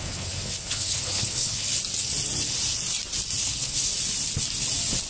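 Chopped onions, tomato and curry leaves frying on a hot flat iron griddle: a faint, steady high sizzle with an occasional light tick.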